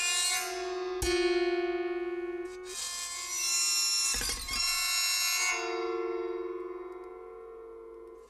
Sound effects > Objects / House appliances
shot-bangchordstring-04
A collection of sounds made banging and scratching a broken violin